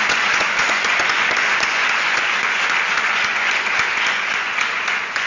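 Audience applauding: many hands clapping in a dense, steady patter, beginning to die away near the end.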